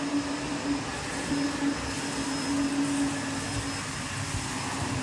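SEBO Felix upright vacuum cleaner running steadily on full suction over a tiled hard floor with its roller brush switched off, a constant motor whine over the rush of air.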